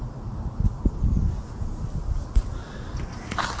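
Soft, irregular, muffled thumps of footsteps in snow over a steady low rumble.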